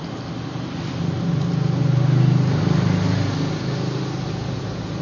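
A motor vehicle passing by: a low engine hum that swells from about a second in, peaks in the middle and fades away.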